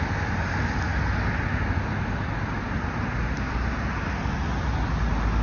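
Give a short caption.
Road traffic going by in a steady rumble, with passing vehicles swelling and fading.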